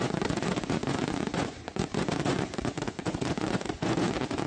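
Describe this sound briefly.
Daytime aerial fireworks bursting in dense rapid volleys of bangs and pops.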